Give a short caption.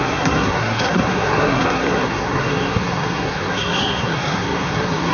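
Steady street traffic noise.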